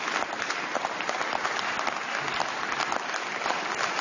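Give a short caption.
Members of the Scottish Parliament applauding: a dense, steady clatter of many hands clapping.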